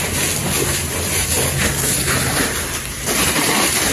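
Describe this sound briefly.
Fire hoses spraying water onto burning debris and a burning pickup truck: a steady rushing hiss of water stream, fire and steam over a low steady engine drone.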